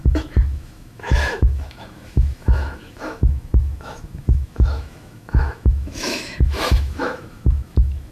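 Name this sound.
heartbeat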